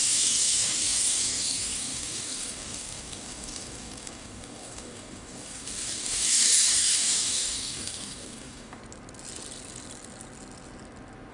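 Long wooden rainstick turned over twice: each turn gives a hiss of falling grains that swells and fades over about three seconds, the second beginning about six seconds in.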